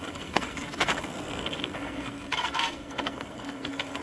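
Mountain bikes passing on a paved descent: tyre noise with scattered clicks and rattles, over a faint steady hum.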